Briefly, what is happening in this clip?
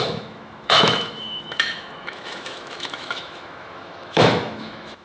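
A hatchet chopping thin boards into kindling on a wooden chopping block. Sharp, irregular chops and knocks come in quick runs.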